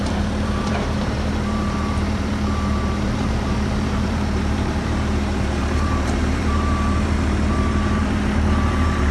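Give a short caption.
Bobcat skid steer's engine running steadily at idle.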